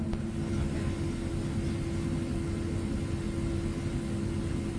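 Steady electrical hum and hiss, with one constant low tone, from a sound system picking up an amplified line.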